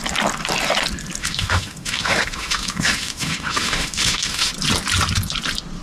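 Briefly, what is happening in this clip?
Hands working wet mud at the base of a mud oven: wet squelching, crumbling and crunching of mud clods as they are pressed into place.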